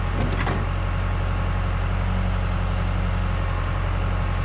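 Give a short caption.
John Deere 410B backhoe's diesel engine running steadily while the hydraulics work the boom and bucket, the engine note shifting slightly as the load changes.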